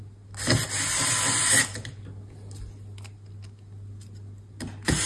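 Small electric screwdriver running in two short bursts, about a second each, driving small screws back into a car head unit. The first burst comes about half a second in, the second near the end.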